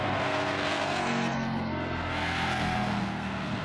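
Several stock car engines running at racing speed as the cars pass on a paved oval, their pitch rising and falling.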